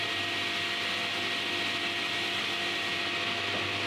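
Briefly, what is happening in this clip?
Sliding panel saw and its dust extraction running steadily with the blade spinning free, not cutting: an even whirring hiss with a fixed whine.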